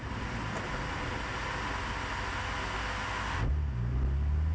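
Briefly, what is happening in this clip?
Race car engine running at speed.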